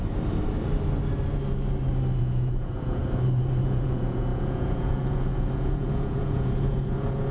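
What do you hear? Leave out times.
Lotus Elise engine running hard at track speed, heard from inside the cabin over steady road and tyre noise.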